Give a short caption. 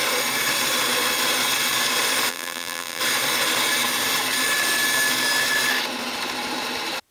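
Bandsaw running and resawing a thick curved walnut segment ring through its thickness to book-match it, a steady whirring saw noise.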